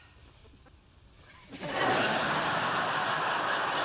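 Studio audience laughing. The laughter rises sharply about two seconds in and then holds steady.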